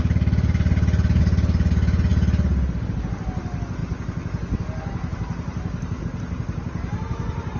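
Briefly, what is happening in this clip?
An engine running steadily with a low hum.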